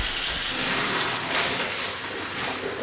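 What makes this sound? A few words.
kitchen faucet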